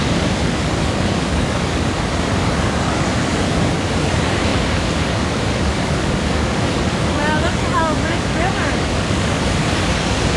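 Steady roar of a swollen river rushing in white-water falls and rapids over rocks, running high and fast.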